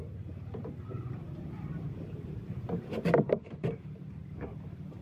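A steady low mechanical hum, with a short cluster of clicks and rustles about three seconds in.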